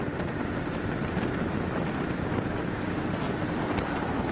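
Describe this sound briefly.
Land Rover Defender driving on a wet road, engine and tyre noise with wind on the microphone.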